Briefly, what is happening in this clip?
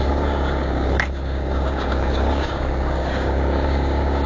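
A motor vehicle's engine runs steadily while driving, its note drifting slightly up and down, over a steady deep rumble.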